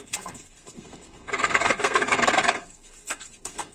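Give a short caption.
Granite slab pieces and a mason's trowel being handled on a mortar-bedded counter: scattered light taps and clicks of stone on stone.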